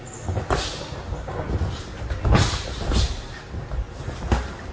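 Boxing sparring: padded gloves landing a few sharp smacks and thuds, over the low rumble and shuffle of feet moving on the ring canvas.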